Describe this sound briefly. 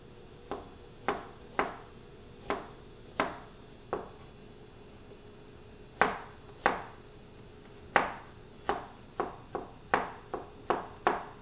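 Chef's knife chopping garlic cloves on a thin plastic cutting mat laid over a glass cooktop.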